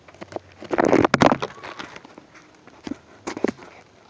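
Rustling and knocking handling noise from the phone being moved against the body close to its microphone. It is loudest about half a second in, with a few more short knocks near the end.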